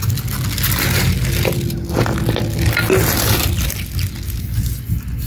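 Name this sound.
pebbles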